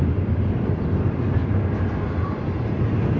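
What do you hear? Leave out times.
Double-stack container well cars rolling past: a steady rumble of steel wheels on the rails.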